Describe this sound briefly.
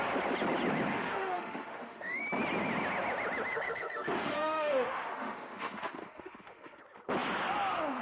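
Horses splashing through a river.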